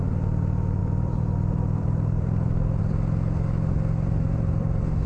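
2005 Honda Shadow's V-twin engine running steadily at cruising speed, a low even drone under road noise.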